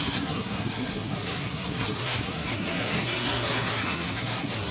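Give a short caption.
Wind rushing over the microphone of a camera on a moving bicycle, a steady rumbling noise.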